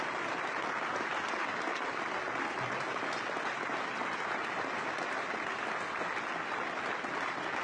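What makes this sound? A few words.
applause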